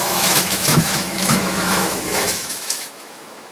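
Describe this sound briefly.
Masking tape being peeled off the edge of a freshly spray-painted wooden cabinet.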